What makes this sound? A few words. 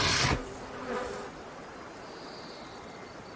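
bull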